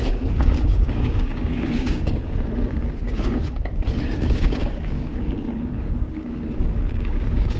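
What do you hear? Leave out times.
Santa Cruz Hightower 29er mountain bike riding fast down a dirt trail: tyres rumbling over the ground and wind buffeting the camera microphone, with scattered sharp clicks and rattles from the bike.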